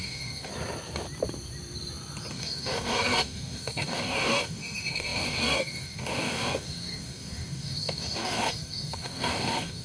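Round chainsaw file rasping across the cutters of a chainsaw chain in slow, uneven hand strokes, about five or six of them a second or two apart, during hand sharpening.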